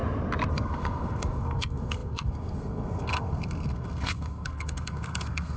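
Small metallic clicks and ticks from a scoped lever-action rifle being handled at its receiver, with a few sharper clicks near the middle, over a steady low rumble.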